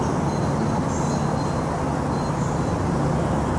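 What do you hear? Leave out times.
Steady outdoor background noise.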